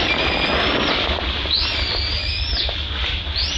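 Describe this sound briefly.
Baby long-tailed macaque crying.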